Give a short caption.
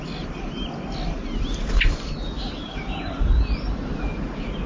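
Mixed outdoor bird chorus: many birds chirping and calling.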